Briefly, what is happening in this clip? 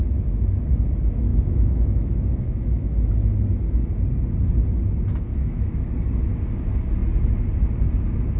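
Road and engine noise heard from inside a moving car: a steady low rumble.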